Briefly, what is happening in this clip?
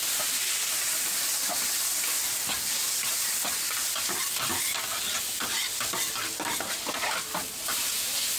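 Noodles frying on a flat steel griddle.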